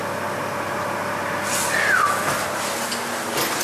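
Steady outdoor background noise coming in through an open window, with one short falling whistle-like note about one and a half seconds in and a couple of brief knocks near the end.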